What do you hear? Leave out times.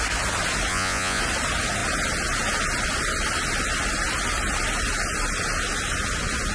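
Steady rushing of water cascading down a stone water-wall fountain into its pool.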